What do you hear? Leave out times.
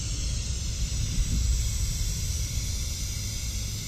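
Aerosol spray paint can spraying.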